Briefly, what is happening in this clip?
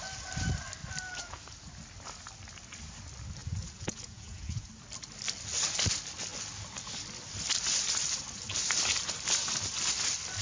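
A dog digging and nosing into a hole in dry grass and soil.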